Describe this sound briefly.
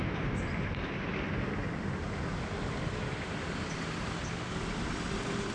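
Motorcycle engine idling close by, a steady low rumble, with a couple of faint clicks.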